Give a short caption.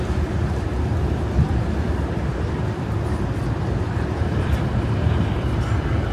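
Steady low rumble of boat engines on the harbour, with a faint steady hum over it.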